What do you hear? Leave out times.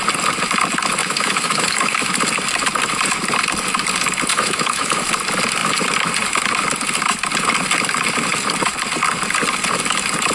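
Log fire crackling in a fireplace: many small irregular pops and snaps over a steady hiss.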